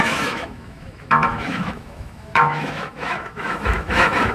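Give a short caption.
Metal spatula scraping around a large steel wok as a thick paste is stirred.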